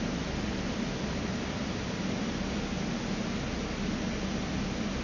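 Steady hum and hiss of a stopped R44 subway train's ventilation and auxiliary equipment, with a low hum under an even hiss.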